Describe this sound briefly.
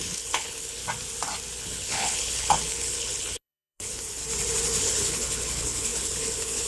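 Sliced onions sizzling as they fry in oil in a pan.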